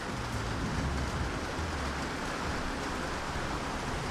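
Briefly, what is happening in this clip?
Rain pouring steadily: a loud, even hiss of falling water.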